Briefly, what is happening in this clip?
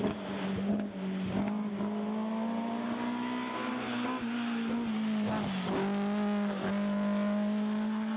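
Racing touring car engine at high revs, its pitch climbing through the gears with short drops at each shift or lift, several times over.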